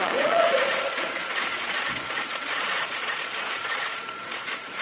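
Shutters of many press cameras clicking rapidly and overlapping, a continuous clatter of clicks.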